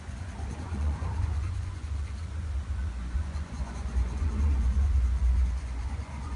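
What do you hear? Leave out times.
Graphite pencil shading back and forth on drawing paper.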